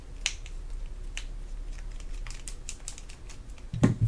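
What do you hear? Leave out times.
Light clicks and taps of a small screwdriver, tweezers and tiny screws being handled and set down on a paper-towel-covered mat while a spinning reel is taken apart, with a few louder knocks.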